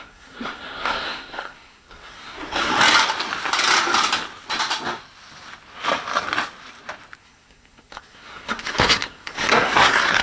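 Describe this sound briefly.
Irregular rustling, scraping and knocking of someone moving about and handling gear, with no engine running.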